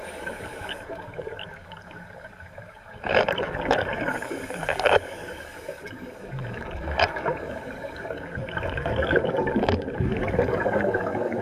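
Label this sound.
scuba bubbles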